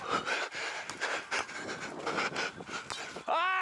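A beach volleyball player's hard panting breaths during a rally, opened by a sharp smack as the ball is played right at the start. Near the end the player lets out a loud, frustrated "ай!".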